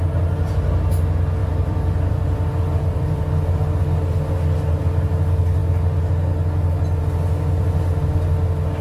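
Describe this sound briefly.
A fishing boat's engine running steadily.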